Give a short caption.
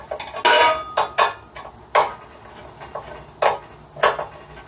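Irregular metallic clicks and clinks of hand tools working the screws of a Rancilio Silvia espresso machine's black sheet-metal plate, with metal knocking against the steel frame as the plate is worked loose and lifted off.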